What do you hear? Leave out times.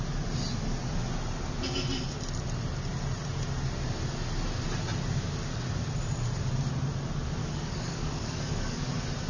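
Steady low rumble of vehicle traffic and engines, with a few faint light clicks of small switch parts being handled.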